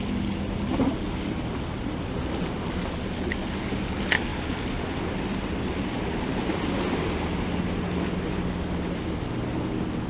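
Sea water washing against jetty rocks, with wind on the microphone, under a steady low hum. A single sharp click about four seconds in.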